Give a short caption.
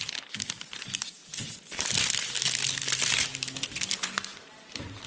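Clear plastic wrapping and paper crinkling and rustling as a repaired iPad is unwrapped by hand.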